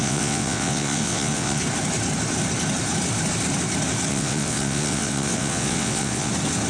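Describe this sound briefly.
Republic P-47D Thunderbolt's Pratt & Whitney R-2800 Double Wasp 18-cylinder radial engine idling steadily on the ground, propeller turning.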